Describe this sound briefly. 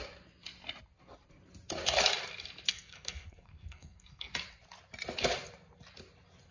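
Dog working dry kibble out of a puzzle feeder bowl: irregular bursts of kibble rattling and the bowl clattering as it noses and paws at it.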